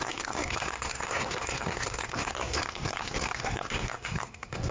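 Crowd applauding: many hands clapping densely, dying away about four seconds in.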